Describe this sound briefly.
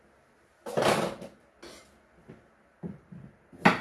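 Kitchen items being handled and set down on a counter and wooden cutting board: irregular knocks and clatters, about half a dozen, with quiet gaps between.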